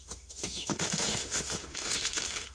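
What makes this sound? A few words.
bird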